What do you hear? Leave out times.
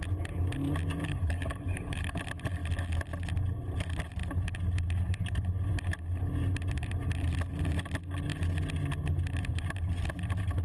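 A 4x4's engine heard from inside the cab while driving a rough gravel track.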